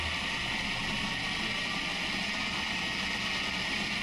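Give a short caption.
BV20 bench lathe running under a variable-frequency inverter, with a steady hissing whine from the motor and spindle drive. The speed is turned up.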